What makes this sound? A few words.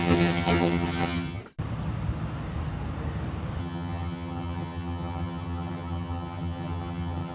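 sound effect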